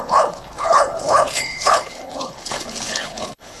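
A small dog barking repeatedly: several quick yappy barks over the first two seconds, then quieter. A short high beep sounds about one and a half seconds in.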